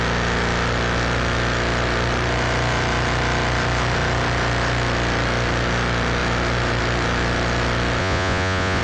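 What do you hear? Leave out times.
Predator 212cc single-cylinder four-stroke engine running steadily and loudly, turning a propeller through an inboard shaft.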